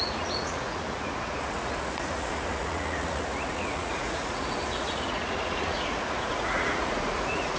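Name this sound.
bird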